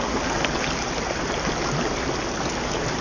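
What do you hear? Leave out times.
Stream water running steadily over rocks.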